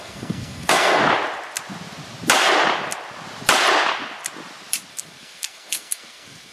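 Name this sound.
revolver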